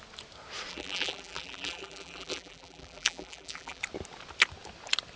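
A person eating: chewing and biting, with several sharp clicks in the second half.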